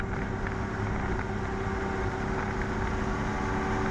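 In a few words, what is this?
car engine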